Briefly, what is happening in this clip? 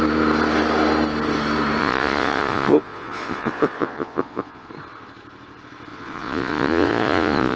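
BMW motorcycle engine running at steady revs under wind noise.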